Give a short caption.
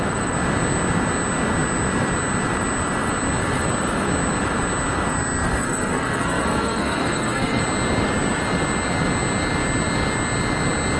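Multiplex Twinstar RC model plane in flight, heard from on board: a steady rush of wind with the high whine of its twin electric motors.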